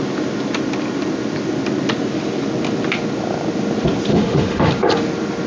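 A few faint clicks, then a cluster of soft thumps and rubbing on the phone's microphone about four to five seconds in as a kitten noses right up against it.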